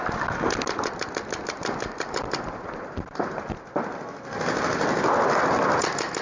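Paintball markers firing quick strings of shots, about eight a second: a run of about two seconds, a few scattered shots, then another short burst near the end.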